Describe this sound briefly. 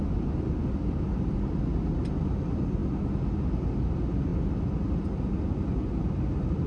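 Steady cabin noise of an Airbus A321 airliner in flight: engine and airflow noise heard from inside the passenger cabin, with a few faint ticks.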